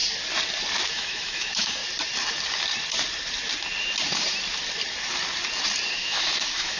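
Scattered sharp snaps and crackles of twigs and dry leaf litter as someone moves through forest undergrowth gathering sticks, about six in all, over a steady high forest hiss.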